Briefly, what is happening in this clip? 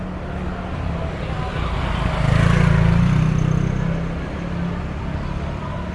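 Street traffic noise.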